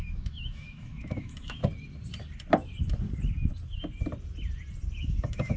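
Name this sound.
power cord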